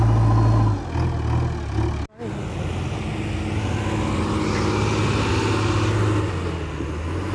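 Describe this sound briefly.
Heavy diesel engines of earthmoving vehicles running.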